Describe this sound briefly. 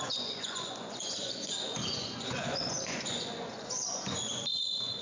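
Indoor basketball game: the ball bounces on the hardwood court amid players' shouts, all echoing in a large gym.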